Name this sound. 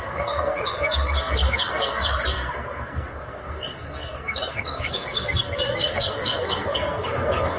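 bird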